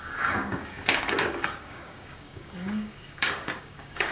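Hard plastic toy pieces clicking and clattering as they are handled and snapped together, with a cluster of sharp clicks about a second in and more near the end.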